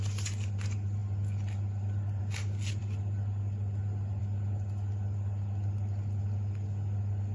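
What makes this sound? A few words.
terminal block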